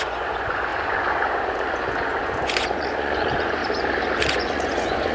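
Diesel locomotive engine running as the train approaches, growing gradually louder, with a few short high clicks or chirps over it.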